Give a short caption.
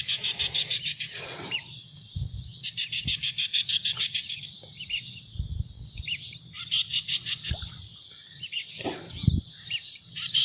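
Bekerek calls.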